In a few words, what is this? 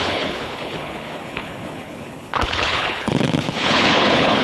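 fireworks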